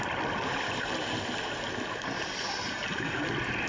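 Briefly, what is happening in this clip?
Underwater ambience: a steady muffled rushing.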